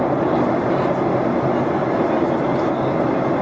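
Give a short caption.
Steady cabin noise inside a Boeing 737-800 in flight: the drone of its CFM56 turbofan engines blended with rushing airflow, level and unbroken.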